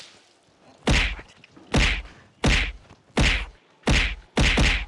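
A splash of thrown water fading out, then a staged beating: about seven heavy whacks of stick blows, one roughly every 0.7 s, the last two coming close together near the end.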